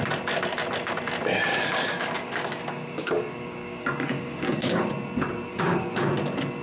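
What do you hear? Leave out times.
Metal clicks and clinks from a lathe's three-jaw chuck being loosened and the steel part lifted out of its jaws: an irregular string of sharp knocks.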